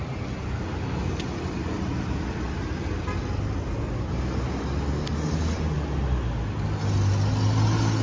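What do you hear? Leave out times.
City street traffic: cars and motorcycles running past.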